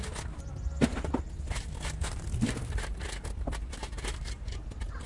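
Irregular crunches and knocks of manual groundwork on soil and gravel, a stroke roughly every half second with uneven spacing, over a steady low rumble.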